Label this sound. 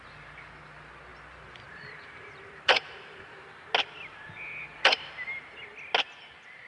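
ticking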